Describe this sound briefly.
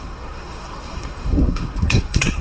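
Steel brick trowel knocking and clacking against a mortar board as mortar is worked.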